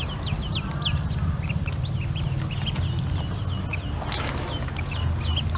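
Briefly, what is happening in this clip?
Domestic ducklings peeping continually, many short high chirps in quick succession.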